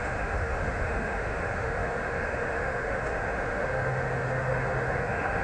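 Steady static hiss of the 20-metre band from a Yaesu FT-817's speaker on single-sideband receive, held to the voice range with nothing above it. A faint low hum joins about four seconds in.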